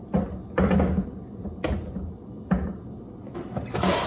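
Soft knocks and thumps as banana chunks are tipped into a plastic food processor jar, then one sharp plastic click near the end as the lid is locked onto the jar.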